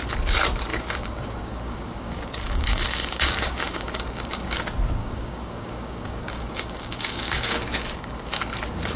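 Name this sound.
foil wrapper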